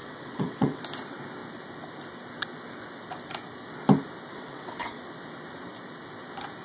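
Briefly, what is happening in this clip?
Scattered faint clicks and taps of small metal parts being handled and fitted on a paintball marker, about ten over the stretch.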